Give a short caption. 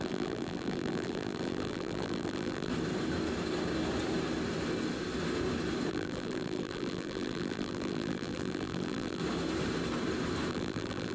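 Automatic chapati-making machine running: its motor-driven rotating griddle gives a steady mechanical hum with constant tones over a noisy background.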